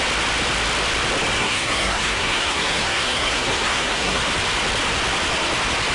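Loud, steady rushing hiss of a helicopter hovering with its cabin door open: rotor wash and turbine noise, with no rhythm or change.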